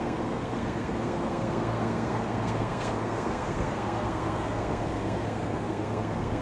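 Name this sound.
jet engine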